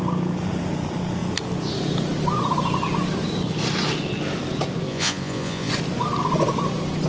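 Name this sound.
animal call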